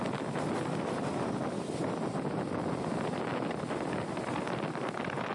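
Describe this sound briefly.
Wind buffeting the microphone over the steady running noise of a moving train, heard from the open window or door of the car as it travels along the track.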